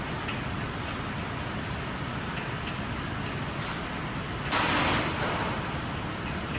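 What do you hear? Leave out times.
Steady low rumble of background noise.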